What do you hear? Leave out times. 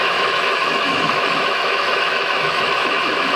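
Radio-controlled scale Liebherr 956 hydraulic excavator running: a steady mechanical whine and whirr of its hydraulic pump and gears, several constant tones over a hiss.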